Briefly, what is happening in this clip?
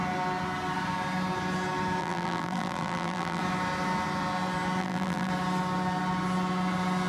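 Track-drying trucks running slowly along a wet race track: a loud, steady mechanical drone with a high whine over it.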